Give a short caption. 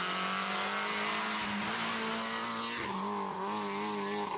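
Rally cars' engines revving hard as they pass one after another on a stage, their pitch rising through each gear and dropping sharply at each lift or gear change.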